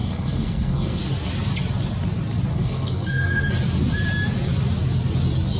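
A few short, high whistled animal calls, each a steady note under half a second long, one near the start and two more about halfway through, with a brief higher sliding call in between, over a steady low outdoor rumble.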